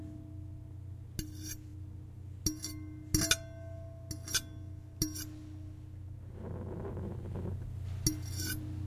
Fork Knife on plate Scuffs and scrapes close to mic
Sounds of scuffing and scraping from a fork and knife on an empty plate recorded close to a mic.